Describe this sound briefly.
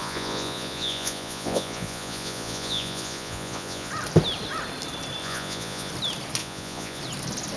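Outdoor farmyard ambience.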